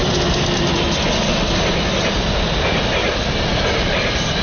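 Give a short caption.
Electric passenger train, a New Jersey Transit consist, passing at speed close by: a loud, steady rush of wheel and rail noise with clickety-clack over the rail joints and a faint high wheel whine.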